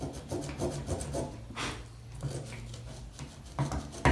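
Rubbing and scraping as a corroded PCM harness connector is cleaned by hand, its wires shifting against the bench, with a louder scrape about two seconds in and another near the end.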